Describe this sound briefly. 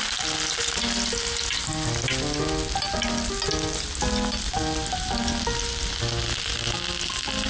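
Food sizzling in hot oil in a miniature steel wok, in two spells.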